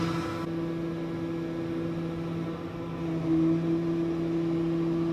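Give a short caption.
Carvera benchtop CNC milling machine at work.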